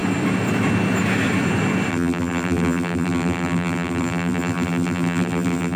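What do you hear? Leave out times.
Belt conveyor running: a steady, loud mechanical rumble from the moving belt and its machinery, with a thin steady whine over it.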